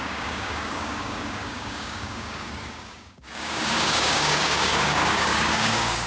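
Traffic on a rain-wet street: steady tyre hiss over a low engine rumble, broken by two abrupt cuts, with the middle stretch louder. Near the end it drops to a much quieter background with a few faint ticks.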